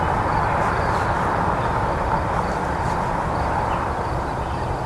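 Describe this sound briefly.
Rumble and wheel noise of a CSX train moving away, slowly fading. Faint insect chirps repeat steadily over it.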